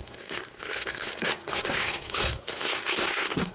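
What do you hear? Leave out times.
Clear plastic packaging crinkling in irregular bursts as a folded saree is handled and pulled out of its bag.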